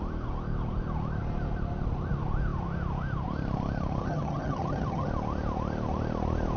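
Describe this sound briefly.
Emergency siren in a rapid yelp, its pitch sweeping quickly up and down, over a steady low rumble of engine and road noise.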